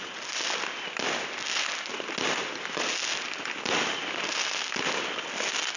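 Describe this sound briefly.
Fireworks and firecrackers going off without pause: a steady crackle with frequent sharp bangs at irregular intervals.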